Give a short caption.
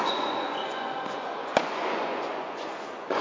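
Tennis rally.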